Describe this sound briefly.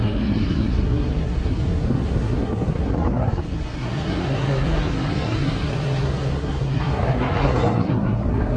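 Twin Yamaha F200 outboard motors running at cruising speed, a steady low engine hum over water rushing past the hull and wind on the microphone.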